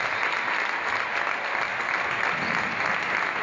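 Steady applause: many hands clapping at once in a dense, even patter.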